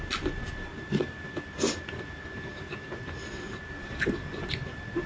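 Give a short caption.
Mouth sounds of a person eating rice by hand: scattered soft chewing smacks and clicks, over a faint steady high whine.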